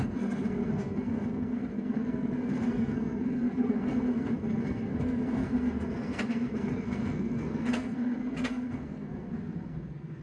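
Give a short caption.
San Francisco cable car running along its California Street track: a steady, loud mechanical hum over a rumbling clatter.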